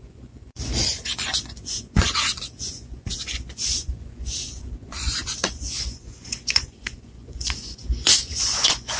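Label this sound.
drawing on paper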